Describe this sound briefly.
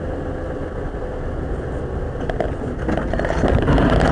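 Steady road and engine rumble of a moving car.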